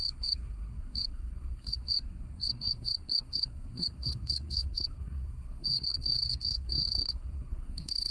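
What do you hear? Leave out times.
Crickets chirping: evenly spaced high chirps, a brief pause.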